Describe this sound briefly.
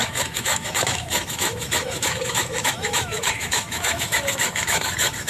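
Peeled raw papaya being grated on a flat stainless-steel hand grater: quick runs of rasping strokes with short pauses.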